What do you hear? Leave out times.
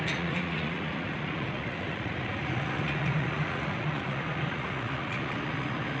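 Diesel engine of a Volvo wheeled excavator running steadily while it digs with its bucket.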